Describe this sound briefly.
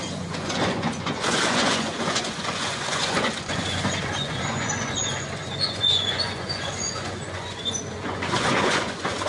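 Hitachi Zaxis hydraulic excavator's diesel engine running steadily while its bucket and thumb tear at and crush the wooden framing of a building. Repeated cracking and crashing of splintering timber and falling debris, with short high squeaks now and then.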